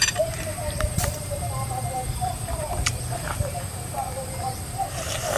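Eating sounds: a metal spoon clicking and scraping on a ceramic plate, with chewing, as rice and soup are eaten. A faint wavering call, like a bird or farm animal, runs in the background.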